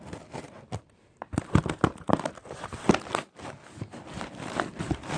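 Cardboard parcel sealed with clear packing tape being cut and pulled open by hand: irregular crinkling, tearing and scraping of tape and cardboard, busiest from about a second in.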